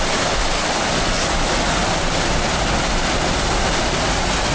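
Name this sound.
stream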